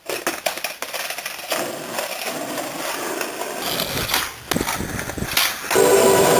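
Skateboard wheels rolling on pavement, with sharp clacks of the board popping and landing a few times. Near the end a much louder, steady sound with held tones sets in.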